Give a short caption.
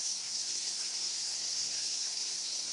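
Bathtub faucet running steadily, a thin stream of water pouring from the spout into the tub.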